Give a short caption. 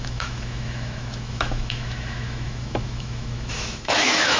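Electric food processor pulsing graham cracker crumbs with melted butter to make a crust mixture.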